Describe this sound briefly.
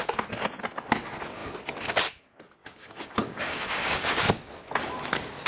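Masking tape ripped off the roll in several strips and smoothed down onto a brown-paper template.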